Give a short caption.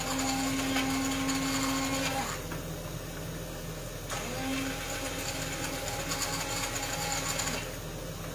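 Hand-held immersion blender running in a saucepan, puréeing cooked artichokes into a cream.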